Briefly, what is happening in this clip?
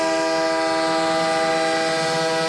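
Union Pacific 5608's air horn blowing the grade-crossing signal as a chord of several notes: the tail of a long blast.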